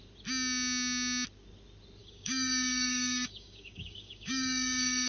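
Telephone ringback tone while a call connects: a buzzy tone about a second long, three times with about a second's gap between. Faint bird chirps sound in the gaps.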